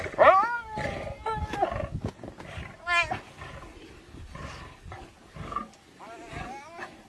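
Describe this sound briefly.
A lion and a spotted hyena fighting over a kill: several bouts of high, wavering yelps and whines from the hyena over a rough, low growling.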